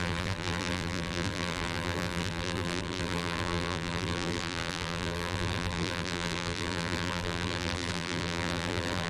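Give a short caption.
Wagons of an empty freight train rolling past close by: steady, loud noise of steel wheels on the rails, with the clickety-clack of the wheels running over the rail joints.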